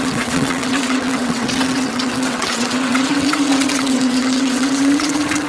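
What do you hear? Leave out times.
A tow vehicle's engine running with a steady drone that drifts slightly up in pitch as it pulls a boat trailer across sand. Scattered light clicks and rattles sit over it.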